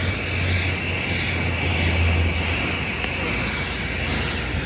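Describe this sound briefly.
ECHO DPB-5800T battery-powered backpack blower running on turbo: a steady rush of air through the tube with a high electric fan whine.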